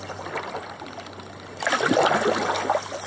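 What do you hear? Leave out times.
Kayak paddle strokes in still swamp water.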